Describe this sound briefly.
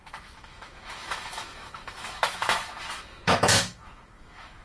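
Plastic lanyard (scoubidou) strings being handled and worked at a stitch: scattered soft rustles and small clicks.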